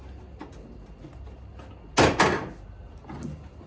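Two sharp snaps about a quarter second apart, a little past two seconds in: plastic retaining pins of a trunk spoiler popping loose from the trunk lid as they are pried out with a plastic trim tool. Faint small clicks of the tool on the clips come before them.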